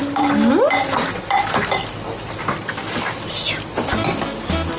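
Wooden rice paddle stirring and scraping freshly cooked rice in a clay rice pot, with scattered light knocks of the paddle against the pot.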